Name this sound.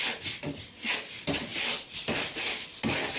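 trowel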